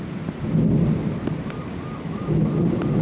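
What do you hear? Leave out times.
Thunder rumbling in several rolling surges over steady rain, with a few sharp crackles.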